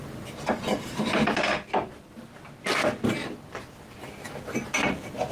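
Wooden boards handled on a wooden workbench: rubbing and scraping as they are shifted and marked, with knocks as the boards and a square are set down. Two sharp knocks near the end are the loudest.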